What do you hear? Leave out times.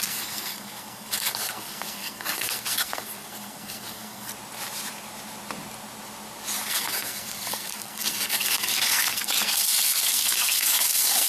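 Packaging being handled during an unboxing.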